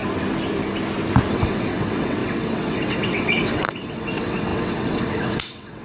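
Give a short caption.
A folding knife handled close to the microphone gives a few sharp clicks.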